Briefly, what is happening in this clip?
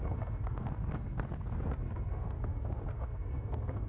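Heavy wind buffeting the microphone, with the faint steady high whine of the Carbon-Z Cessna 150 radio-controlled plane's electric motor underneath.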